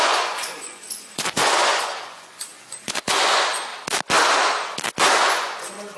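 Gunshots fired at an indoor shooting range: six single shots, about one to one and a half seconds apart. Each shot rings out in a long echo off the range's walls.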